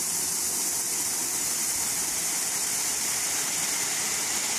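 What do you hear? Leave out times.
Tipper truck's diesel engine running steadily while the hydraulic hoist raises the body, with a continuous rushing hiss of gravel pouring out of the tailgate onto a growing pile.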